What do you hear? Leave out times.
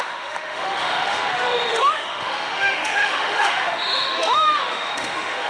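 Indoor volleyball rally on a sport court: sharp smacks of the ball being hit and many short squeaks of sneakers on the court, over a steady din of voices and shouts from players and spectators.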